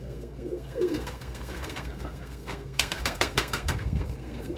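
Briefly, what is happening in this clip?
Domestic pigeons cooing, several rolling low coos in a row.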